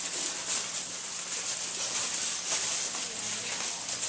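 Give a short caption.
Aluminium foil being crinkled and shaped by hands: scattered small irregular crackles over a steady hiss.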